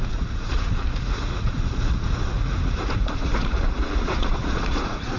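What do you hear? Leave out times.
Wind buffeting the microphone over the steady rush and spray of water under a kneeboard being towed at speed through a boat's wake.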